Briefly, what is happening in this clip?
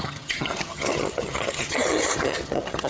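Close-miked biting and chewing of a sauce-coated fried chicken drumstick.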